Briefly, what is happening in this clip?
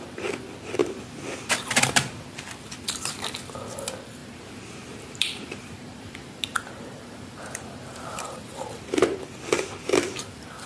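Bites and chewing of crispy, soft freezer frost, a dense crunching of ice crystals.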